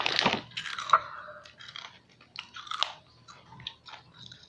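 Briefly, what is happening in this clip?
Crunchy snack, likely chicharon, chewed close to the microphone.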